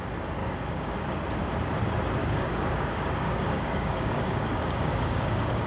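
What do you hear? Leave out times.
DAF XF 105 trucks' diesel engines running through open exhaust pipes.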